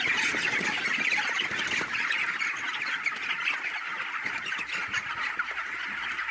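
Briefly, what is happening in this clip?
A large flock of 26-day-old broiler chickens calling together in a continuous dense chatter.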